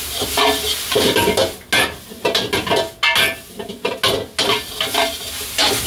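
Metal ladle scraping and clanking against a wok in quick, irregular strokes as boiled noodles and vegetables are tossed and stir-fried, over a steady sizzle of frying.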